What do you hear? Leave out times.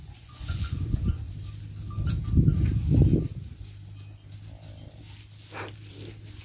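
Cattle mooing.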